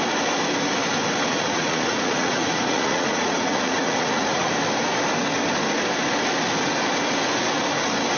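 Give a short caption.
Loud, steady rushing noise, an even hiss like static with no pitch, rhythm or breaks.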